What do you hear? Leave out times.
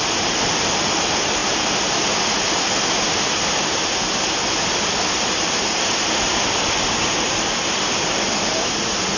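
Heavy rain pouring steadily onto trees and leaves, an even hiss.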